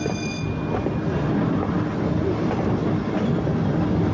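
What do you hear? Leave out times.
Volk's Electric Railway car running along its track: a steady rumble and clatter of wheels on rail.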